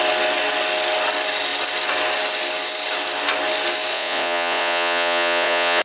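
Disc sander running with 100-grit paper, grinding the cutting edge of a steel twist drill bit to resharpen it: a steady abrasive hiss over a steady motor hum, cutting off suddenly near the end.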